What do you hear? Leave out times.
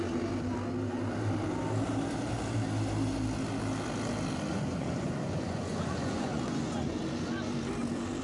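Junior sprint car engines running hard at high revs on a dirt track, their pitch wavering as the cars go through the turns.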